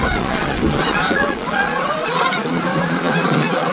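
A flock of geese honking, many overlapping calls at once.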